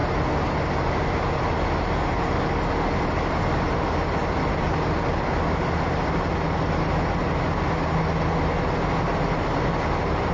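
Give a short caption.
SNCF BB 22200 electric locomotive hauling an intercity train slowly into a station.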